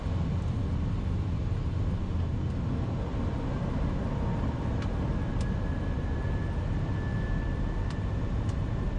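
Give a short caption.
Steady low rumble of airflow and air conditioning in an Airbus A320 cockpit in flight.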